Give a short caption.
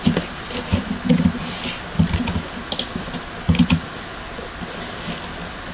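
Computer keyboard keystrokes.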